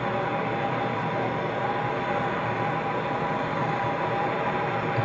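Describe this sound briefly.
Gas torch burning steadily into a Kwik Kiln melting furnace, a continuous even hiss.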